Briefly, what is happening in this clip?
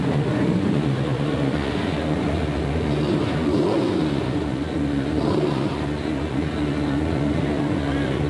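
A truck engine running steadily, with voices in the background.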